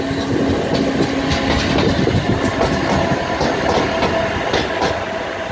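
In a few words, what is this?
electric locomotive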